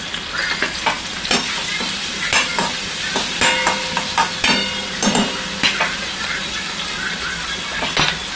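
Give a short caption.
Chopped tomatoes and green chillies sizzling steadily in oil in a stainless-steel kadhai, while a spatula stirs and taps against the steel pan. The taps come in clusters, the louder ones ringing briefly, with a stretch of only sizzling in between.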